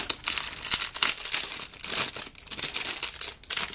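A thin clear plastic sleeve crinkling as a roll of washi tape is worked out of it: a dense, irregular crackle of handled plastic.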